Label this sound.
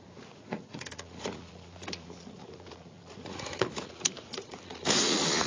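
air ratchet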